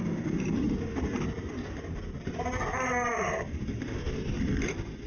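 A man's strained, wordless groan about two and a half seconds in, the effort of an exhausted rider wrestling a fallen dirt bike on a steep slope, over a continuous low rumbling noise; a short knock comes about four and a half seconds in.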